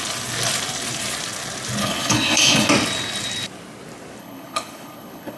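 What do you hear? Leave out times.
Spaghetti in tomato sauce sizzling in a hot frying pan as it is tossed with silicone tongs.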